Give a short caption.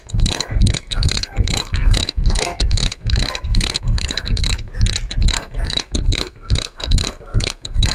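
Footfalls of a person hopping on one foot on an exercise mat.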